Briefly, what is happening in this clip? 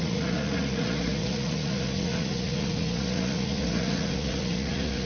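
Whirlpool top-load washing machine running, a steady motor hum with a constant whine, on a load the owner describes as a little off balance.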